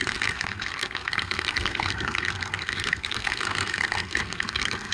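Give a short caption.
Rain pattering on the microphone.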